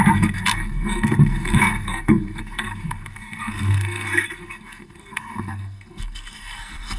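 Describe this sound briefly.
ATV (quad bike) engine running steadily while the quad stands still.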